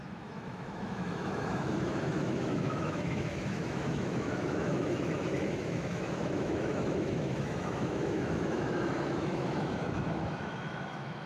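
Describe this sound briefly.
Ten-car ER9M electric multiple unit passing at speed through a station platform without stopping.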